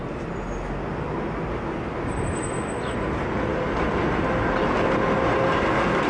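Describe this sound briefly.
An approaching New York City IRT Redbird subway train on elevated track, its wheel and track noise growing steadily louder.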